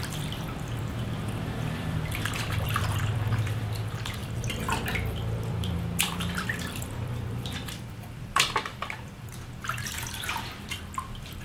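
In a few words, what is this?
water splashing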